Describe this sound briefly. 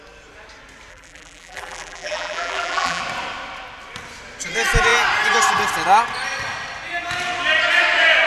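A basketball bouncing on a wooden gym floor during free throws, with voices around the court.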